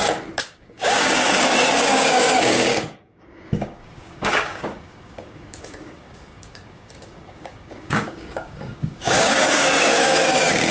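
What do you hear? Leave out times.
Cordless drill with a stepped bit boring pocket holes into a plywood strip held in a pocket-hole jig. There are four runs.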